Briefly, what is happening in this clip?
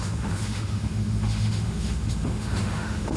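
Marker pen writing on a whiteboard: faint scratching strokes with small taps as each letter is drawn, over a steady low hum.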